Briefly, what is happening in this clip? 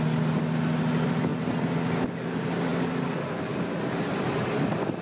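Caterpillar C15 inline-six diesel in a Western Star 550 truck, heard from inside the cab, pulling under load over heavy road and wind noise.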